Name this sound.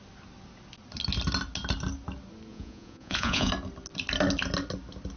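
glass bottle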